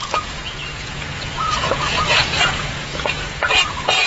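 Large kitchen knife cutting raw pork on a round wooden chopping block: faint knocks and taps of the blade against the wood, a few spread out, then several in quick succession near the end.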